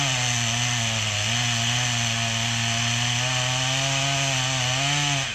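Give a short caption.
Chainsaw cutting into a black walnut trunk, its engine pitch wavering and dipping as it loads up in the cut.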